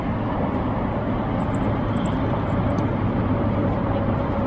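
Steady outdoor background rumble, with faint high ticks through the first few seconds and a faint steady hum joining about three seconds in.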